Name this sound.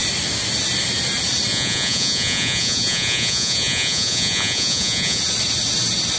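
insects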